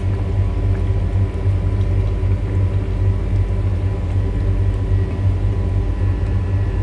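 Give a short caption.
Pot of chicken kabsa broth cooking on the stove, a steady low rumble and hiss with a faint hum.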